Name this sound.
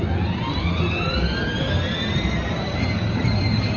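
toy car motor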